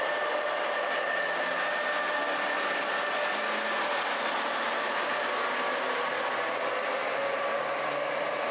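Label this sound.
train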